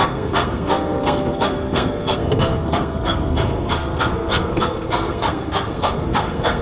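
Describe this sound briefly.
Large-scale model steam locomotive running at a steady speed.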